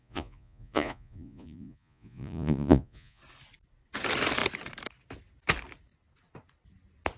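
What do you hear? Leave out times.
Plastic bottles and a squeeze tube being handled and set down in a clear plastic organizer bin.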